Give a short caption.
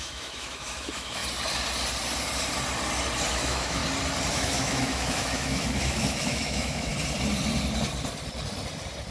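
Class 628 diesel multiple unit passing by.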